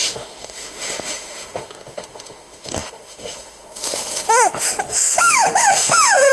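Alaskan Malamute vocalizing in a string of short, rising-and-falling whining howls that begin about two-thirds of the way in, over faint crinkling of a plastic bag.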